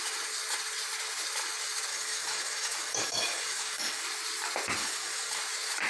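Steady sizzling hiss of food cooking, with a few light clinks of a metal spoon against glass spice jars and their lids about two and a half, four and a half and five and a half seconds in.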